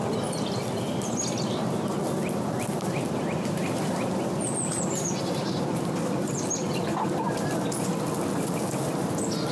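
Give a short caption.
Small birds chirping now and then, short high calls that fall in pitch, over quiet outdoor background noise.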